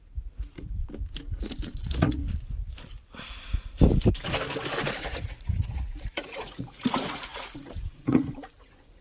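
Water splashing and sloshing in bursts as a freshly landed fish thrashes in the boat's water-filled storage box, with a few knocks from handling.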